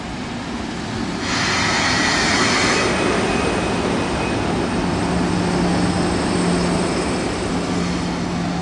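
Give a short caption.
JNR Class EF65 electric locomotive (EF65-1105) running past. It grows louder as it approaches.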